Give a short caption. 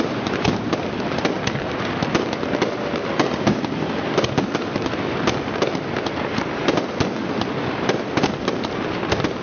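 Aerial fireworks display.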